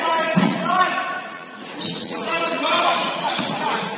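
Basketball game on a hardwood gym floor: the ball bouncing, with one loud bounce about half a second in, sneakers squeaking in short chirps, and players calling out.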